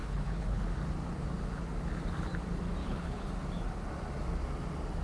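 An engine idling, a steady low rumble.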